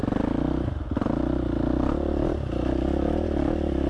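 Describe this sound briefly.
Husqvarna 701's single-cylinder four-stroke engine chugging at low revs with slow, distinct firing pulses, lugging near stalling.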